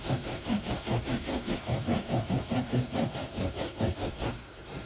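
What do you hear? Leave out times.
A long bread knife sawing back and forth through a loaf of home-baked bread, a quick, regular rasping of strokes against the crust and crumb.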